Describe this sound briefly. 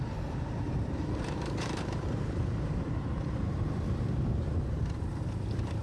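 Motorcycle engine running under a steady low rumble of wind on the microphone.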